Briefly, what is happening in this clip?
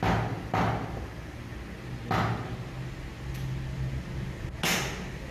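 Heavy meat cleaver chopping through meat into a wooden stump chopping block.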